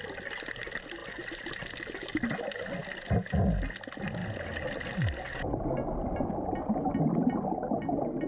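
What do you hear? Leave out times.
Muffled underwater sound picked up by a submerged camera: water rushing and bubbling.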